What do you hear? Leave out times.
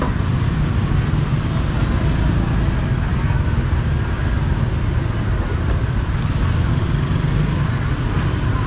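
Busy street ambience: a steady low traffic rumble with voices in the background.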